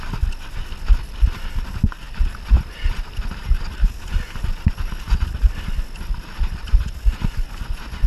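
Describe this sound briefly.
Mountain bike rattling over rough trail, with frequent irregular knocks and thumps from the ground and bike.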